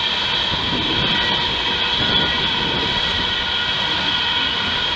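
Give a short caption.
Freight train of hopper cars rolling steadily past a grade crossing: continuous rumble and clatter of the cars, with steady high-pitched tones over it.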